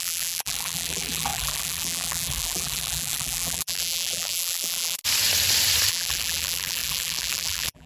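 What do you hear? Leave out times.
Raw banana and potato pieces sizzling as they fry in hot oil in a kadai, stirred now and then with a spatula.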